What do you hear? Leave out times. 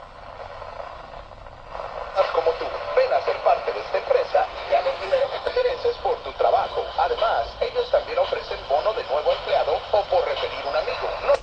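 AM broadcast from the small built-in speaker of a National Radicame C-R3 radio/camera, thin and tinny with no bass.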